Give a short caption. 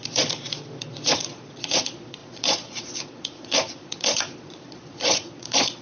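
Kitchen knife slicing a leek crosswise on a wooden cutting board.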